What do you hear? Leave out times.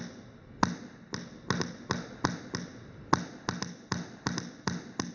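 Tap shoes striking a wooden floor in an unaccompanied improvised tap dance.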